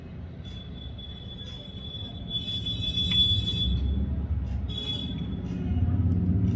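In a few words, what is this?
rumble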